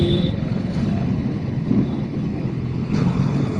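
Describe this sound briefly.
Street traffic noise, a steady rumble of passing vehicles.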